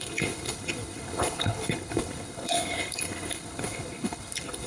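A person eating chicken noodle soup (soto) with a metal spoon, picked up close by a lapel mic: soft chewing and mouth sounds with scattered small ticks, and one sharp clink of the spoon against the bowl with a brief ring about two and a half seconds in.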